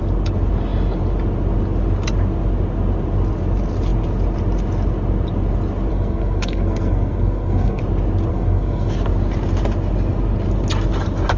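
Steady low rumble and hum of an idling car heard inside the cabin, with a few faint light clicks and one sharper click near the end.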